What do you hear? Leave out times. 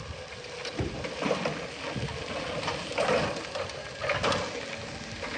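Electric Crown forklift moving across the yard with irregular clunks and rattles.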